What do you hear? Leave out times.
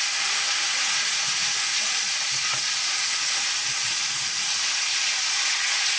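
Fish pieces shallow-frying in hot oil in a black iron pan, a steady sizzle.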